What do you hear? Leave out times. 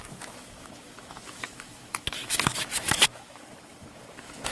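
Handling noise from a camera being moved and held close.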